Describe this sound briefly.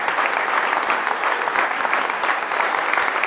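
An audience applauding.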